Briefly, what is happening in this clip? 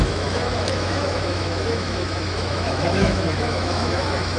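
A crowd of people talking among themselves over a steady low hum from an idling vehicle engine.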